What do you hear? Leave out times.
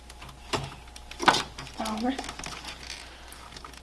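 Scattered light metal clicks and rattles of a car battery terminal clamp being loosened and worked off its post to disconnect the battery.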